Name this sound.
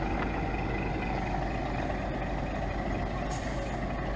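truck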